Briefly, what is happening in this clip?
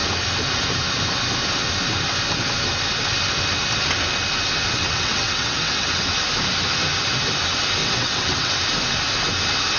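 Steam locomotive NM25 running under way, heard from on board: a steady loud hiss of steam over the noise of the moving train, with a faint steady whistling tone throughout.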